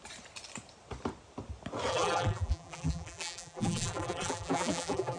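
Cardboard blaster box of baseball cards being handled and opened on a table: light knocks, scraping and rustling of the flap, busiest in the last two seconds.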